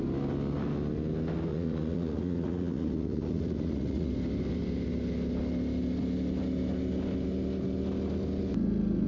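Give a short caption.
Kawasaki ZX-10R inline-four engine running on the move at cruising speed, its pitch rising and falling gently with the throttle, over wind rush.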